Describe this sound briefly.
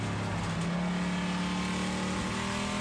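Plymouth Duster race car's engine at racing speed, heard from inside its cockpit. The engine note drops off and climbs again several times as the car lifts and accelerates around the track.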